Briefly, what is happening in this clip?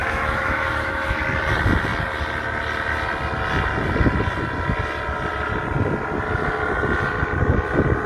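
A paramotor (powered paraglider) flying past overhead.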